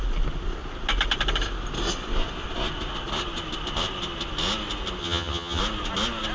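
Small 50cc motorcycle engine running at low speed while the bike rolls slowly, its revs rising and falling a little. A rapid ticking comes in about a second in, over a constant low wind rumble on the helmet microphone.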